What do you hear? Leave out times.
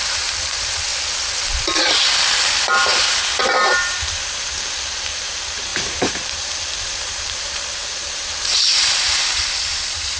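Fish and seasonings cooking in a pan with a steady sizzle. About eight sharp scrapes and clinks of a utensil against the pan are scattered through it.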